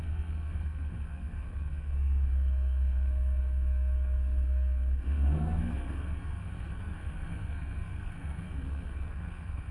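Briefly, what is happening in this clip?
Car driving slowly, its engine a low steady drone under heavy wind rumble on a camera mounted low on the bodywork.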